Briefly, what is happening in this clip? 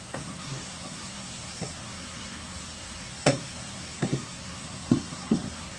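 Wooden knocks and thumps from hands handling a pallet-wood fountain box and setting a small propane cylinder into its corner: a few light taps.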